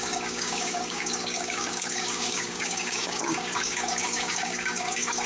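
Aquarium water trickling and bubbling steadily over a low, steady hum, with a single click about one and a half seconds in.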